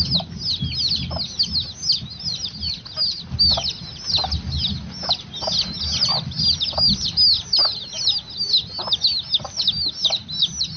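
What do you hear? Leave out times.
A brood of baby chicks peeping constantly: a dense stream of rapid, high, downward-sliding peeps.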